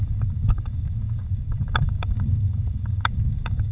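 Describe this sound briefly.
Vehicle driving over a rough dirt road, heard from inside the cabin: a steady low rumble of engine and tyres, with frequent short knocks and rattles as it rolls over bumps and stones.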